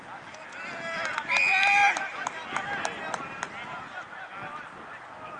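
Players and spectators shouting across an Australian rules football ground, with one loud drawn-out call about one and a half seconds in.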